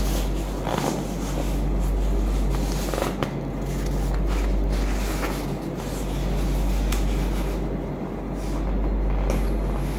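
Soft rustling and light bumps as a fabric travel neck pillow is handled and pulled over the head, over a steady low hum that swells and fades every couple of seconds.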